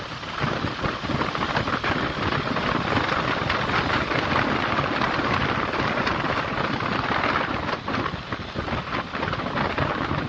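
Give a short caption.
Steady rushing noise on a moving motorcycle, with wind and rain beating on the microphone and no clear engine note.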